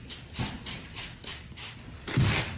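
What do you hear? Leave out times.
A plastic-mailer package being wiped down with a disinfectant wipe: a run of quick, soft rubbing strokes.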